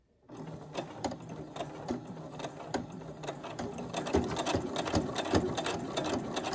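Singer electric sewing machine stitching back and forth over a piece of twine on a fabric-covered flap, its needle running in a fast, even clicking. It starts about half a second in and grows a little louder in the second half.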